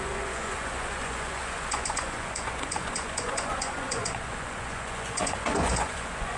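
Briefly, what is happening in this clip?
Typing on a Penble PB-5000 membrane keyboard.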